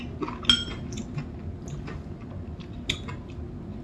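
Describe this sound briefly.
Close-up sounds of a person eating udon noodles: long slurps as the noodles are sucked in, with chewing between them.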